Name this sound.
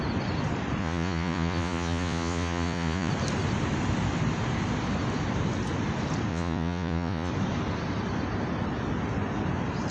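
bird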